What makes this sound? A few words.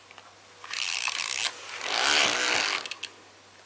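wind-up toy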